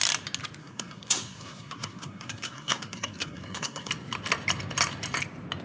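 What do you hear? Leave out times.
Ratchet wrench with a 5 mm Allen bit clicking in quick runs as it backs out the bolts holding the chrome cylinder cover on a Yamaha Virago 535.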